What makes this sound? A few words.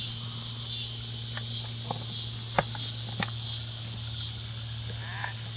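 insects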